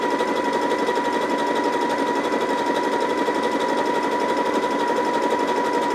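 Janome JW8100 sewing machine stitching a zigzag at steady speed: a steady motor whine over a rapid, even needle rhythm. It sounds very consistent, the sign of a machine now threaded correctly and sewing properly.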